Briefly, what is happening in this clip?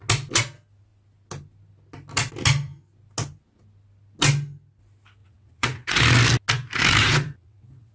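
Small magnetic balls clicking as strips of them are snapped onto a slab of balls.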